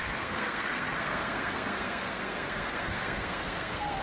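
Steady, even hiss of outdoor background noise, easing slightly in level, with a faint tick about three seconds in.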